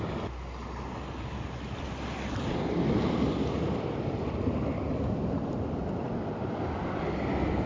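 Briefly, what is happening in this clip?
Waves breaking and washing over shoreline rocks, with wind buffeting the microphone.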